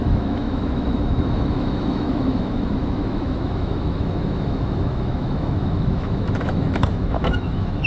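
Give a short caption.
A semi-truck's diesel engine running steadily, heard from inside the cab.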